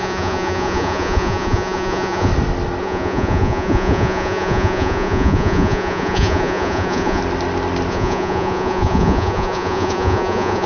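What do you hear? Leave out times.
Electric motor of a workshop machine running with a steady hum, with occasional knocks and scrapes as work is handled at it.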